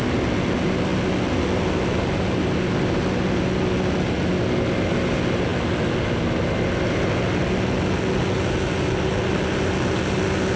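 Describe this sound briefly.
Motorcycle engine pulling at a steady cruising speed on a highway climb, with heavy wind and road noise.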